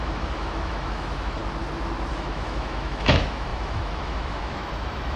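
Steady low rumble of a railway platform with a train standing, and one sharp slam a little past halfway through: a regional train's coach door shutting before departure.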